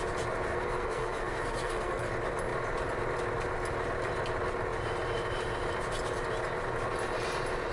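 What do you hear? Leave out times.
A faint, steady hum with light scattered crackles: quiet room tone.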